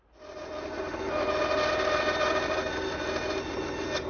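Band saw running and cutting a curve through a wooden board, starting about half a second in: a steady motor hum and blade whine, with a sharp click near the end.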